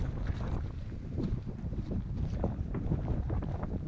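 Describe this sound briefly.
Strong wind buffeting the action camera's microphone in a heavy, gusting low rumble.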